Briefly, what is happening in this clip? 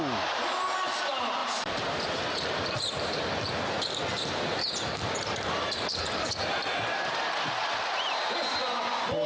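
A basketball being dribbled on a hardwood arena court, its bounces sounding over steady arena crowd noise.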